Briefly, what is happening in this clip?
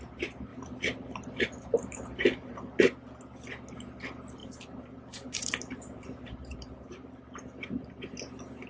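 Close-miked eating of ice cream and Oreo cookies from a spoon: wet mouth clicks and smacks.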